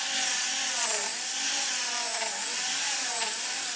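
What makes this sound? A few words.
power sander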